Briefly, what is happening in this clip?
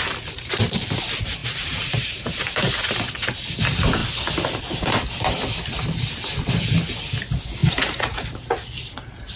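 A sheet of copy paper rustling and crinkling as hands press and rub it down onto a gel printing plate laid with papyrus stems. Quiet, with scattered soft crackles.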